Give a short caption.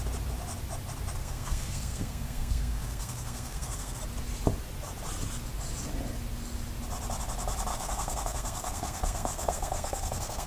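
Graphite pencil shading on drawing paper: faint scratching strokes that come in stretches, with a few light ticks.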